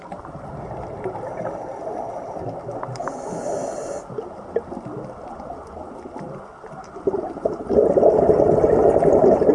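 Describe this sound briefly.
Underwater recording of a scuba diver breathing through a regulator.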